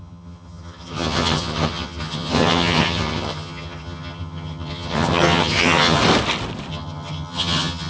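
A camouflage tarp rustling and crinkling as it is picked up, shaken out and folded, in uneven bursts that begin about a second in and are loudest around the middle.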